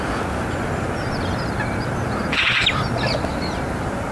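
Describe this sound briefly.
Wild bird sounds.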